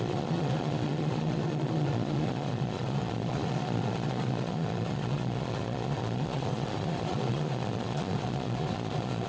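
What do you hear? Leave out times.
Inside the leading motor car of a 413 series electric train, a steady running rumble.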